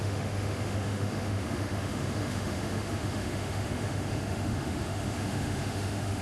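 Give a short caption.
Steady low hum with a hiss over it, unchanging throughout.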